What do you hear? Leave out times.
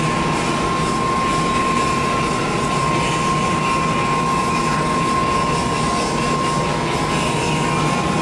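Shop air handler running: a steady, loud mechanical drone with a constant whine over it.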